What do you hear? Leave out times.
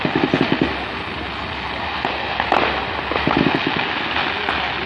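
Aerial fireworks display.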